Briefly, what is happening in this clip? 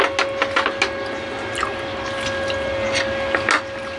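Salted fish cracking and crunching as it is broken apart by hand and chewed.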